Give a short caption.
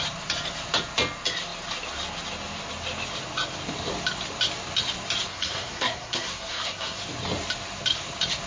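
Metal spatula clinking and scraping against a steel wok.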